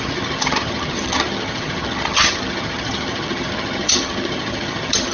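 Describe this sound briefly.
Close-up eating of sauce-coated corn on the cob: scattered wet mouth clicks and smacks from biting and chewing.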